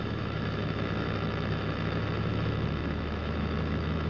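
Steady low drone of a vehicle engine running at low speed, with a hiss over it; the engine note shifts slightly lower about three seconds in.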